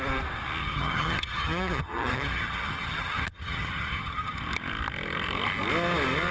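Dirt bike engine revving up and down over and over with throttle and gear changes, heard from the rider's helmet with wind rushing over the microphone. A sharp click and a brief drop in the sound about three and a half seconds in.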